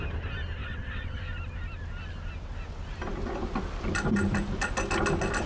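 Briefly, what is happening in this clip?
Canal lock paddle gear being wound up with a windlass: a clunk as the winding starts.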